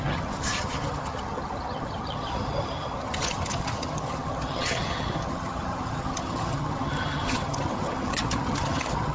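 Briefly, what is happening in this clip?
Scattered small clicks and scrapes of hands working a rubber dust boot onto the push rod of a metal clutch master cylinder, over a steady background hiss.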